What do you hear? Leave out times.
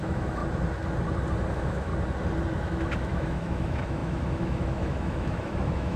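Western Star 4800 truck's diesel engine and road noise heard inside the cab while cruising at about 1500 rpm: a steady low drone.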